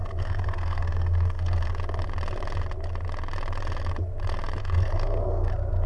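Jet ski engine running with a steady low drone, under a hissing noise that thins out about five and a half seconds in.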